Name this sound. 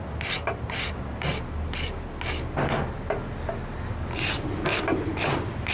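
file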